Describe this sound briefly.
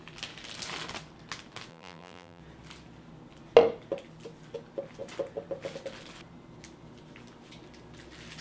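Kitchen utensil knocking against a stainless steel mixing bowl, each knock ringing briefly.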